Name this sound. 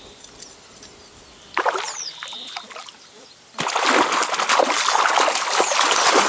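fish splash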